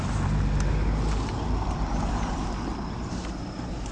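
Leaves and stems rustling and brushing as someone pushes on foot through dense brush, with a few light snaps, over a steady low rumble on the microphone.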